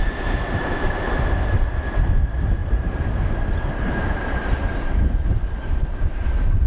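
Airbus A330-300 jet engines on the landing rollout. A steady whine sinks slowly in pitch over a rushing jet noise and a low rumble as the airliner slows down the runway.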